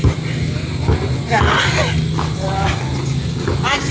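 A basketball being dribbled on a grassy yard: three sharp bounces in the first two seconds, with scuffing footsteps, and a player's voice near the end.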